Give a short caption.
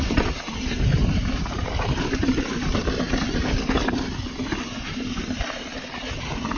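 Mountain bike riding down a rocky, loose-stone track: the tyres crunch over stones and the bike rattles and knocks on the rocks.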